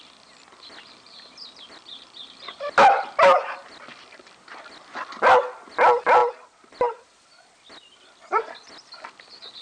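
A dog barking in short, loud barks: two together, then a run of four, then a single bark.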